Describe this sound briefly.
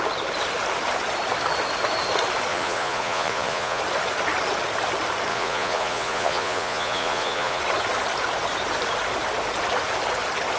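River water running steadily, a constant rushing trickle with no change in level.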